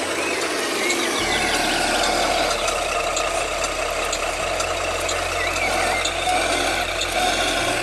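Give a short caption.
Tamiya RC dump truck driving, its electric drive giving a whine that rises and falls with the throttle over a steady low truck-engine sound that steps up and down in pitch.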